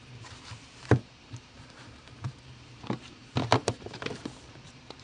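Scattered light taps and clicks of a clear plastic card holder and a cardboard card box being handled. There is one sharp tap just after a second in, a quick cluster of clicks a little past the middle, and another click near the end, over a faint steady hum.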